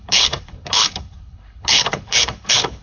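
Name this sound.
ratchet wrench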